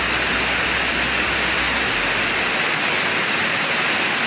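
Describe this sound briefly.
Steady rush of a waterfall's falling water.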